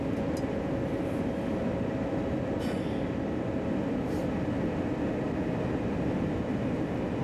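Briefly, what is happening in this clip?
Steady cabin noise inside an Airbus A321-200 airliner on approach, from the engines and rushing air, with a faint steady whine.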